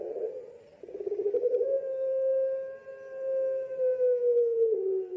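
Ringneck (Barbary) dove cooing: a short rolling coo, then one long drawn-out coo held for about four seconds that sags slightly in pitch towards its end. This is the long call that dove keepers prize as a 'slendro' voice.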